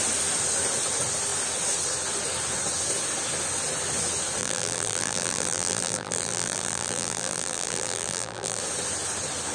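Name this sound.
spray gun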